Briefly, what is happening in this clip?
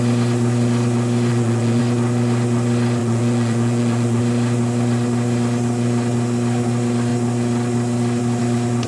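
Electric potter's wheel motor running at a steady speed, a constant hum.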